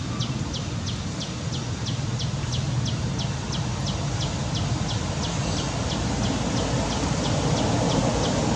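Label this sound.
insect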